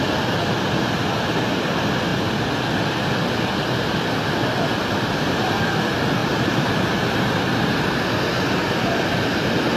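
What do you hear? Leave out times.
Muddy flash-flood river water rushing steadily at full spate.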